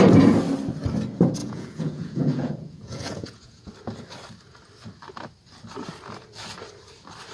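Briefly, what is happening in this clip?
Handling noises while a calf's splinted leg is padded and wrapped: scattered rustling and small clicks.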